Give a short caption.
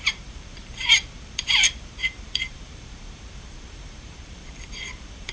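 Hand file rasping in short strokes along the edge of a small metal lathe half nut, taking off burrs. The strokes come in two groups.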